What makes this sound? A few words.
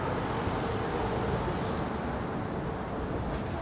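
traffic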